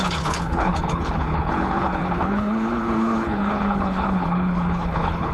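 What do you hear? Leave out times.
Rally car engine heard from inside the cabin, pulling hard through the gears.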